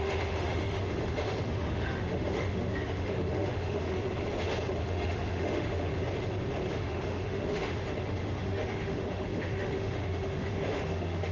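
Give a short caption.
JR West 115 series electric train running at steady speed, heard from inside the driver's cab: a loud, even rumble of wheels and running gear with a steady motor hum, and a few faint sharp clicks over the rails.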